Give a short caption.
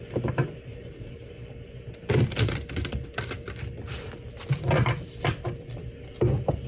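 A deck of tarot cards being shuffled by hand: irregular bursts of quick card flicks and taps, with short pauses between.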